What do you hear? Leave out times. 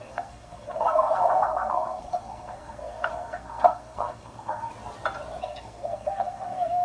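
Tinny sound playing from a tablet's small speaker.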